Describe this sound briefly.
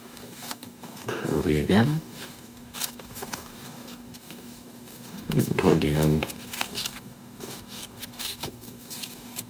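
Baseball cards being flipped through and slid off a hand-held stack one at a time, giving faint scattered clicks and rustles of card stock.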